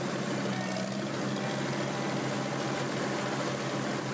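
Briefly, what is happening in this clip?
An engine running loud and steady at a constant speed, with a fixed low hum.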